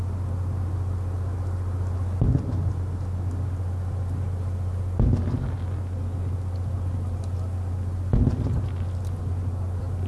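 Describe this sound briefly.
Fireworks shells bursting one at a time.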